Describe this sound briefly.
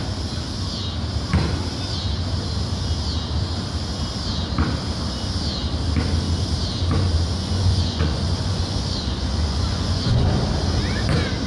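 Basketball bouncing on a concrete court.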